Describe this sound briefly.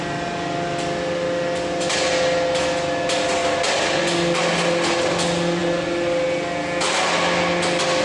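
Steady multi-tone hum of a hydraulic press's power unit.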